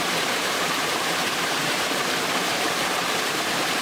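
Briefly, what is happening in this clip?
Small stream cascading down a short steep drop, white water splashing and rushing in a steady, unbroken hiss that is strongest in the high pitches.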